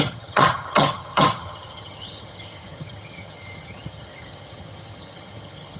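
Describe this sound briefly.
Hammer driving nails into timber deck framing.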